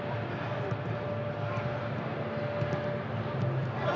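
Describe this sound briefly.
Stadium ambience during a football warm-up: a steady low rumble with voices, and occasional short knocks of balls being kicked.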